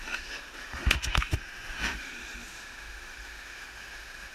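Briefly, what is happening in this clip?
Small Tohatsu outboard motor idling steadily beside the inflatable boat.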